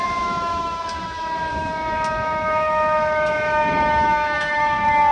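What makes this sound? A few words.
siren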